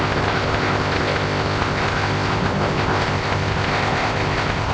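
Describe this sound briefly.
Radio-controlled quadcopter's electric motors and propellers droning loudly on the onboard camera's microphone, the pitch drifting up and down as the throttle changes.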